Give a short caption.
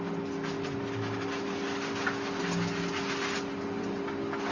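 Irregular knocks, thumps and scuffs of carpet and underlay rolls being handled and dropped on the floor, over a steady two-tone hum.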